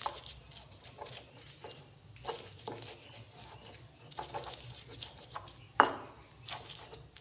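Stone pestle grinding and crushing red chillies in a stone mortar (cobek and ulekan): irregular scrapes and knocks of stone on stone, the loudest about five and a half seconds in.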